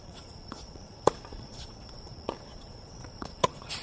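Tennis rally on a hard court: a few sharp pops of the ball off racket strings and the court, the loudest about a second in and again near the end, over a steady high chirring of crickets.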